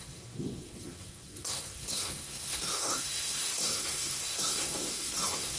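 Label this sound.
frying food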